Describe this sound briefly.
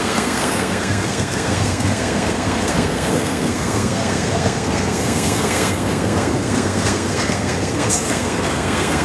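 Double-stack intermodal container train of well cars rolling past close by: a steady, loud rumble of steel wheels on the rails, with a constant clatter of wheel clicks.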